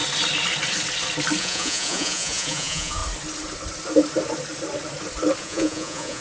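Kitchen tap running in a steady stream onto green peppers in a metal colander in the sink as they are washed. The water gets quieter about three and a half seconds in.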